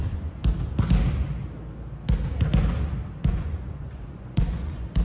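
Volleyballs being struck and hitting a wooden gym floor: about nine sharp smacks at irregular intervals, each echoing briefly in the large hall.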